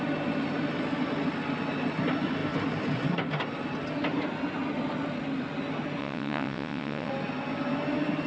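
Diesel engines of a tractor and a JCB 3DX backhoe loader running steadily while the backhoe works. About three seconds in, a few knocks as a bucket of soil is dumped into the steel tractor trailer.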